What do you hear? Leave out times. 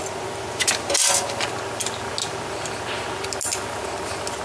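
Small metal hardware (wing nuts, lock washers and a handle) clinking and tapping against a steel smoker firebox lid as the handle is fitted and fastened by hand, in scattered sharp clicks with quiet gaps between.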